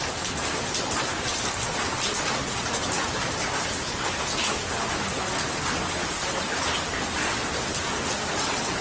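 Steady rain, with many small drops striking a surface.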